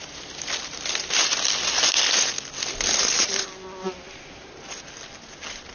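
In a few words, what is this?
rustling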